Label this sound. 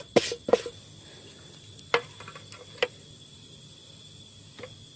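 knocks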